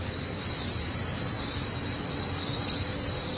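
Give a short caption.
A dense, steady chorus of insects: a high, shrill buzzing that keeps on without a break.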